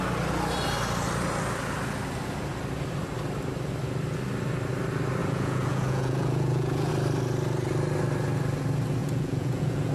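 Steady low engine hum of a motor vehicle running, growing louder about six to seven seconds in. A brief high-pitched chirp comes about half a second in.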